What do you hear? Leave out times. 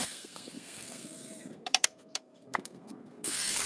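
Handheld angle grinder cutting through the metal seat brackets on a mini bike frame.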